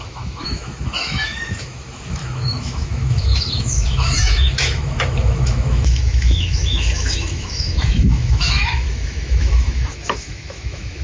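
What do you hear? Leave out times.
A raw lamb carcass being handled and cut on a wooden board.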